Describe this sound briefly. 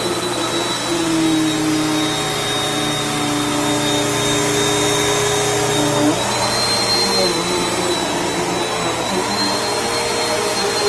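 Bissell PowerForce bagless upright vacuum running on a thick shag rug.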